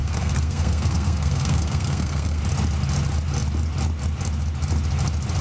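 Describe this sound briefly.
Chevrolet Malibu G-body's carbureted engine running on a freshly fitted carburetor.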